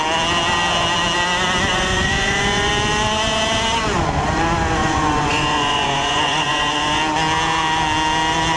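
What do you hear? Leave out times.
X30 Junior 125cc two-stroke kart engine at racing speed, its pitch climbing steadily as it revs out.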